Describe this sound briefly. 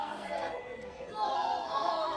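Many men's voices chanting together in a Sufi dhikr, the voices overlapping in loud sung phrases.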